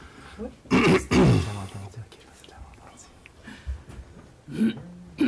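A person clearing their throat loudly about half a second in, then two shorter throaty vocal sounds near the end.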